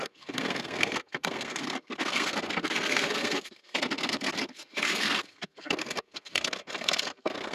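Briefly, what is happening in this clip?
Power grinder working welds on a sheet-metal wheel tub, throwing sparks. A long grinding pass.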